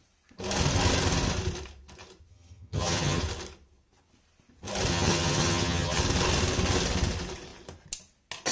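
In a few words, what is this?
sewing machine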